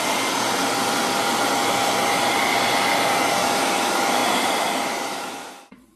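Hair dryer blowing steadily with a thin steady whine, heating a phone's plastic back cover to loosen the adhesive underneath. It fades out and stops about five and a half seconds in.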